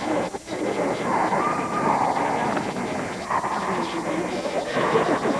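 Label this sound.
cheerleaders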